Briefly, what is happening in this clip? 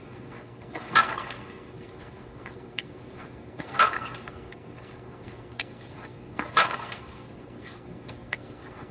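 Softball bat hitting pitched softballs.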